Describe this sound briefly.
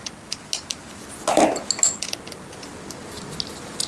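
Small, sharp, irregular clicks and taps of a precision Torx screwdriver working the tiny screws out of a phone's inner frame, and of the little screws being set down one by one.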